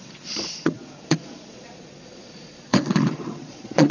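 Microphone handling noise: a short breathy hiss, then a few sharp clicks and knocks, the loudest about three seconds in with a brief low rumble after it, as a handheld microphone is picked up and readied for an audience question.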